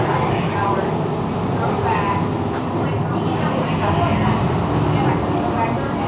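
Steady low mechanical rumble, with indistinct voices talking over it.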